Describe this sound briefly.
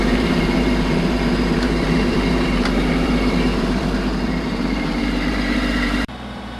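Compact front-loader tractor's engine running steadily, heard from inside the cab, in several segments that cut off abruptly.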